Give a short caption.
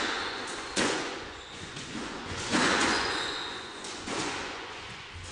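Squash rally.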